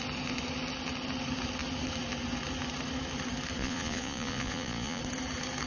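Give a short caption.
Flux-cored arc welding with CO2 shielding.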